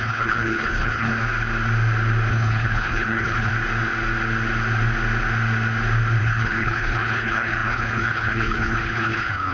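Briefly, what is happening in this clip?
Radio-controlled Mitsubishi A6M Zero model's motor and propeller at full throttle for takeoff and climb, picked up from under the wing with air rushing past the microphone.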